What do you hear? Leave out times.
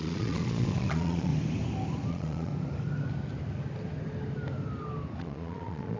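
Emergency-vehicle siren wailing.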